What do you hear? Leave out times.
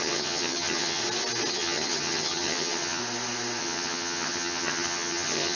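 Bench belt sander running steadily while a steel block is pressed against the abrasive belt to round off its corners.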